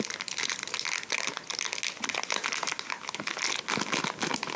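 Foil trading-card booster pack crinkling as it is handled and turned over in the hands, a quick irregular crackle.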